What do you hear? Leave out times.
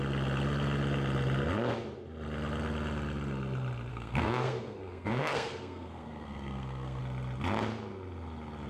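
BMW E92 M3's 4.0-litre S65 V8 idling with about ten quick throttle blips, each a sharp rise and fall in revs. A steadier, louder stretch of running comes before the last two blips.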